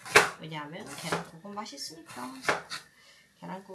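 Kitchen knife slicing onion on a wooden cutting board: a few separate sharp cuts against the board, the loudest about a third of a second in, heard under talking.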